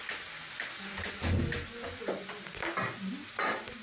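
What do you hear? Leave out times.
Metal cookware and utensils clinking and knocking in short, irregular clicks, as a tin can and stainless steel pans are handled on a stovetop.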